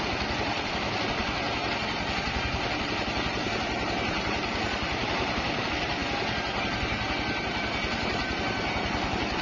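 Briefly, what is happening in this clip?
Stationary engine of a mobile band sawmill running steadily, driving the band saw.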